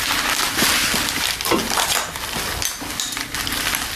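Bubble wrap and plastic packaging around a glass being handled and pulled at, crinkling and rustling, with a few sharp clicks and knocks.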